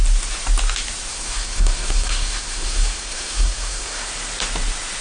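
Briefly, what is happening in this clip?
Computer keyboard keystrokes and mouse clicks, scattered and irregular.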